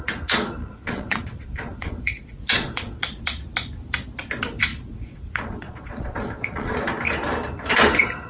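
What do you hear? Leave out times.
Pet budgerigars chattering with squeaky chirps in short spells, mixed with many sharp clicks and taps of a beak on the wire cage top and toys.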